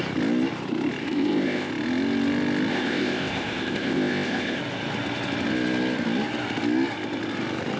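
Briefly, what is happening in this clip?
Dirt bike engine revving up and down over and over.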